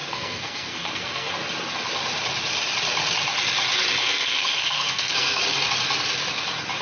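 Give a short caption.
Hornby 00-gauge model steam locomotive running around the track: its small electric motor whirs and its wheels rattle over the rails.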